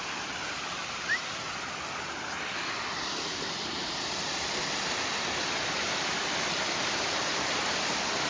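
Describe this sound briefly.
Stream water pouring over a low line of stones into a shallow pool.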